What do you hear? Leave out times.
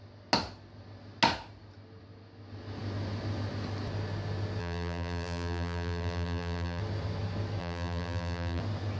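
Heavy forged butcher's meat axe chopping through beef ribs into a wooden block.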